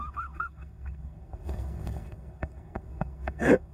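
A man laughing, a few short rising-and-falling notes in the first moment, then a low steady rumble with a short breathy burst near the end.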